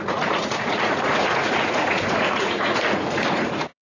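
An audience of many people clapping together, a dense continuous patter of hands that cuts off suddenly near the end.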